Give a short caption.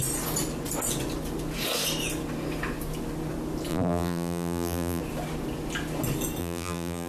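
Metal fork clinking and scraping against a ceramic bowl of spinach salad, with close-up chewing. There are scattered clicks.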